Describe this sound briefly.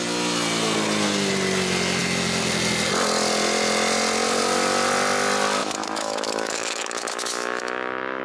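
Sport motorcycle engine heard close up through a helmet camera at speed, its pitch rising and falling again and again as it revs through the gears, over heavy wind rush.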